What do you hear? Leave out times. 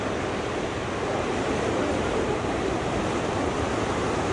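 Steady rush of ocean surf on the beach, mixed with wind.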